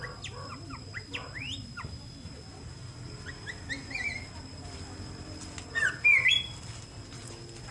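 White-rumped shama singing: a run of short whistled and chirping notes, many sliding up or down in pitch, with its loudest phrase about six seconds in.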